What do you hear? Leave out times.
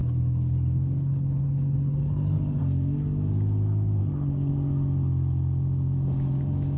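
Toyota Tacoma pickup's engine running on snow, its revs rising and falling several times.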